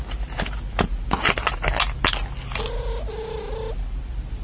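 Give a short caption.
Unpacking pliers from their cardboard backing card: small spring-loaded snips cutting the card, with card and plastic rustling and tearing.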